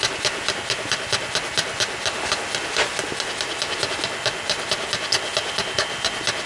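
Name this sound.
dog panting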